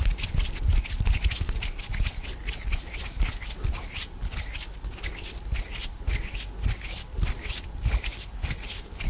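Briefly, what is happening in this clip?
Close-miked ASMR hand sounds: fingers rubbing and pinching together and hands moving right at the microphone, making a dense, irregular run of small clicks and soft low thumps.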